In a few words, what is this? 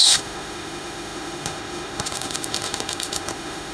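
cordless drill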